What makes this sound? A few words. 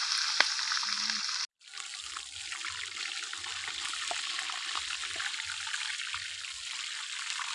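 mortar and pestle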